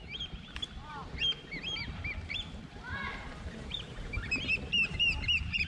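A flock of pied oystercatchers calling: many short, high piping calls overlapping, getting busier about four and a half seconds in, over a low rumble.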